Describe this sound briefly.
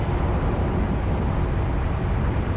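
A small passenger ferry under way: the steady low running of its engine and the rush of water, with wind buffeting the microphone.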